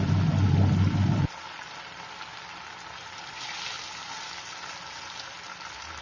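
Battered chicken pieces deep-frying in hot oil in a kadai, a steady sizzle. About a second in, a low hum underneath cuts off suddenly. Around three and a half seconds in, the sizzle briefly grows brighter as another piece is dropped into the oil.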